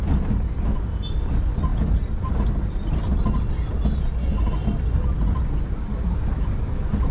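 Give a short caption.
Steady low rumble of a vehicle driving slowly through dense street traffic, with the engine and road noise of cars and motorcycles around it.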